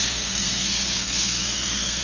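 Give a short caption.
Aerosol cooking-spray can hissing as oil is sprayed onto a foil-lined baking sheet.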